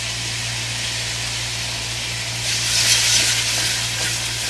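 Masala of fried onion, spices and yogurt sizzling in hot oil in a cooking pot, getting brighter for about a second near the middle.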